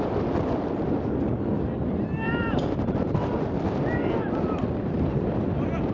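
Shouted calls from players or spectators around a rugby pitch, a few short high-pitched cries, the loudest about two and a half seconds in, over a steady rushing background noise.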